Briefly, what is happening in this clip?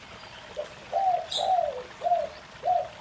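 Doves cooing.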